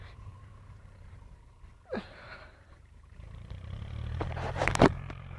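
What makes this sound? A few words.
vehicle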